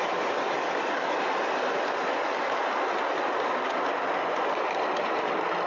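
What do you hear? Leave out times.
O-scale model passenger cars rolling past on 2-rail track: a steady rumble of metal wheels on rail with scattered light clicks over the rail joints.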